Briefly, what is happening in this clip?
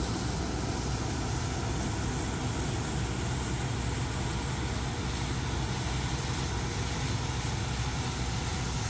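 Bizon Rekord combine harvester running steadily while harvesting, its engine and threshing machinery making a loud, even mechanical din.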